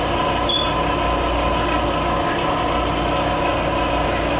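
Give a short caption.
Steady mechanical hum with several held tones.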